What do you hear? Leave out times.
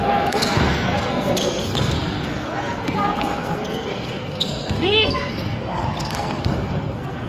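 Live basketball play on an indoor court: the ball bouncing on the floor and players' footfalls and scuffs.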